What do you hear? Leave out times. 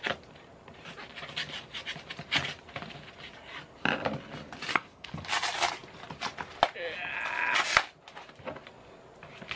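A paper shipping package being picked and torn open by hand: irregular rustling and crinkling.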